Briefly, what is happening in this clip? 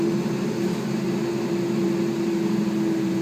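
Mack MR garbage truck with a McNeilus rear-loader body running its packer. The diesel engine speeds up and settles into a steady hum with a hydraulic whine as the compactor cycles.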